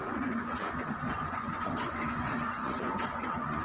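A vehicle driving on a wet road in heavy rain, heard from inside the cabin: a steady engine and road noise with a constant high whine, and irregular sharp taps of rain striking the windscreen.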